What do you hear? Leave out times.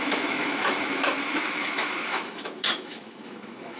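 Copper ground wire being bent and worked into place inside a metal breaker panel: scattered clicks and taps of wire against the steel box.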